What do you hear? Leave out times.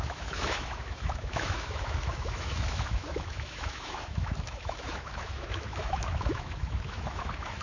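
Wind gusting on the microphone aboard a sailboat under sail, with faint irregular splashing of water against the hull.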